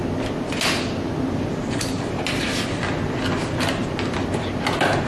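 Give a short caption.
Cardboard watch box being opened by hand: scattered short scrapes and clicks of card sliding and its inner tray pulled out.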